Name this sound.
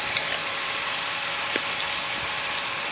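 ambient noise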